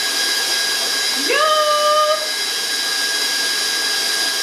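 Electric tilt-head stand mixer running steadily, its motor giving a hiss with a thin high whine as it whips pumpkin pie filling in a steel bowl. About a second in, a brief high note slides up and holds for under a second over it.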